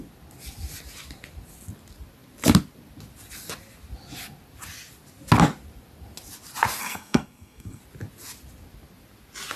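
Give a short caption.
Books and printed catalogues being handled and leafed through by hand: soft paper rustling.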